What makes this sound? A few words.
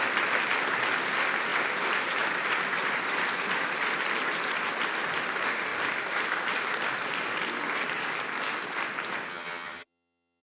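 audience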